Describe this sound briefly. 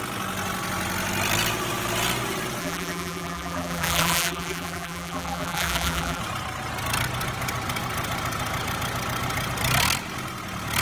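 Perkins LF diesel engine running unloaded.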